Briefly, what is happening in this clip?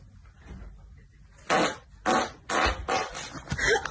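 A person farting, with laughter mixed in.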